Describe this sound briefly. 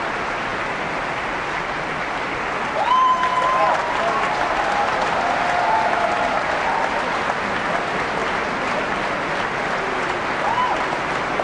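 Large opera-house audience applauding steadily, with scattered voices calling out above the clapping.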